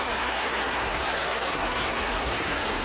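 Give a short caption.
Steady ocean surf mixed with wind buffeting a camcorder microphone, a dense even rush with no distinct waves breaking out of it.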